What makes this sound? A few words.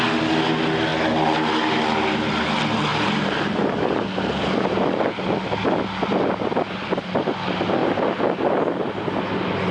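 aircraft engine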